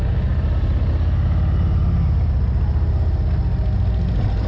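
2024 Harley-Davidson Road Glide's Milwaukee-Eight V-twin engine running steadily.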